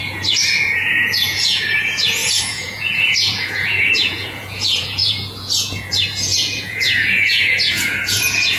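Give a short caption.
Dawn chorus of many small birds: a dense, unbroken stream of short, high, overlapping chirps and twitters.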